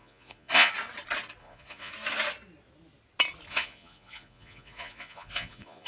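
Water splashing into a metal kadai (wok) being rinsed, in two short pours, followed by two sharp metal clinks and a few lighter knocks of a container against the pan.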